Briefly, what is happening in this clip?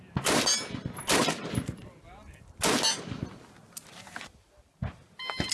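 Competition gunfire.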